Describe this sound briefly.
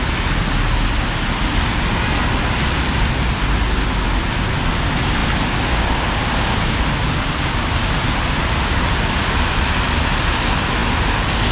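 Steady city street traffic noise from passing cars and other vehicles.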